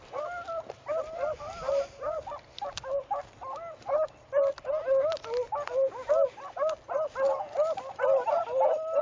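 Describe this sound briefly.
A pack of beagles baying on a rabbit's track.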